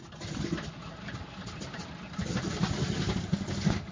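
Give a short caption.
Antonov An-2's nine-cylinder radial engine being started.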